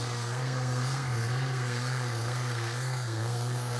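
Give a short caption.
Heavy diesel pulling truck running under full load as it drags a weight-transfer sled.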